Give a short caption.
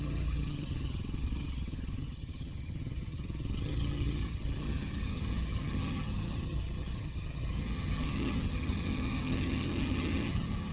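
Yamaha dirt bike's engine running under the rider, the revs rising and falling over a rough dirt trail, with clatter from the bike over the bumps.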